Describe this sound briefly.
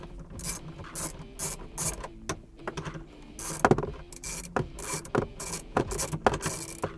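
Wrench working a stiff 10 mm self-locking hex nut on the ventilation box of a Smart fortwo 450: many sharp, irregular metal clicks and scrapes as the nut is turned.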